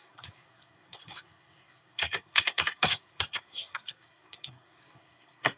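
Computer keyboard keys tapped irregularly: a quick run of keystrokes about two to three and a half seconds in, with single clicks before and after.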